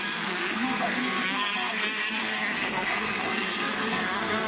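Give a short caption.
Several small two-stroke motocross bikes racing, their engines revving up and down continuously as the riders accelerate and shift around the dirt track.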